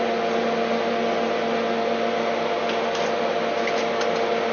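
Denford Orac CNC lathe standing idle with its spindle stopped, giving a steady electrical hum with a few constant tones.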